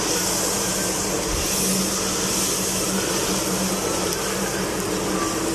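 Hot oil sizzling steadily in an aluminium kadai, heated for deep-frying pooris, over a steady low hum.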